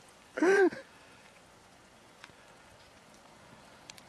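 One short, loud cry about half a second in, then light rain pattering faintly.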